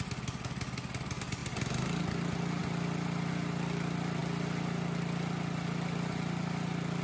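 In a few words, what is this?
snowblower engine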